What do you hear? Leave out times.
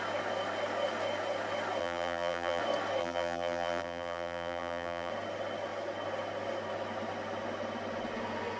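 Metal lathe turning a 1045 steel eccentric shaft while the cutting tool cuts a groove between the lobes: a steady motor hum under the scrape of the cut.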